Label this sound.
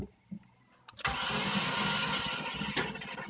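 engine starter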